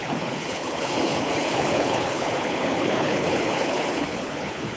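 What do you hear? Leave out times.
Ocean surf washing ashore.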